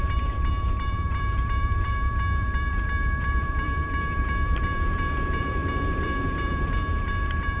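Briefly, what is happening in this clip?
Grade-crossing warning bell ringing on and on as a passenger train backs slowly toward the crossing.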